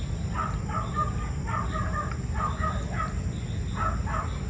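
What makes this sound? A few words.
birds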